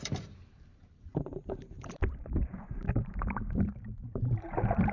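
Water splashing and sloshing, with short knocks, as a large striped bass is let go over the side of a small boat. From about two seconds in the sound turns muffled, as if heard from under the water.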